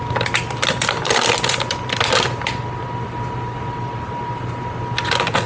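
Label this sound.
wrapper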